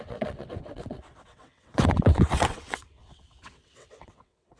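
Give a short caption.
Handling noise.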